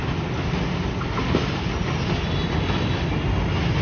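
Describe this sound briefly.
Pakistan Railways express passenger coaches rolling past at speed close by.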